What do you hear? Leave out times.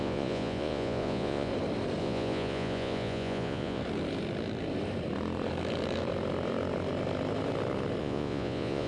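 Can-Am DS450X quad's single-cylinder 450 four-stroke engine running under load across sand, its pitch rising and falling with the throttle.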